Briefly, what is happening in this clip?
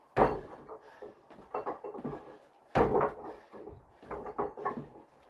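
Feet in trainers landing on a stack of paving slabs during box jumps.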